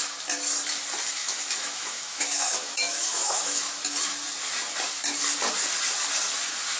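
Spice paste of onion, tomato and ground spices sizzling in oil in a metal wok while a metal spatula stirs and scrapes it, with a scrape every second or so. The masala is being fried down with a little added water.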